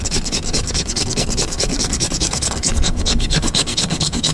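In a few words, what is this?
scraping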